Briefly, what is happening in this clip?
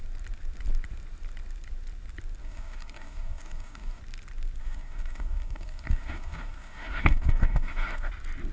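Wind buffeting the microphone while riding down a ski slope, over a steady hiss and scrape of sliding on snow.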